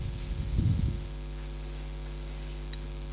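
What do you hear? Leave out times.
Steady electrical mains hum, with two spells of low, muffled thumps and rumbling.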